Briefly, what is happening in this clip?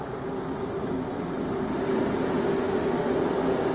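Level crossing warning signal sounding steadily while an SNCB electric train approaches.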